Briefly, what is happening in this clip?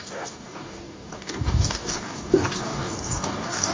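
Small dog on a leash scrabbling across carpet, its leash clip and tags rattling and jingling in a run of quick sharp clicks.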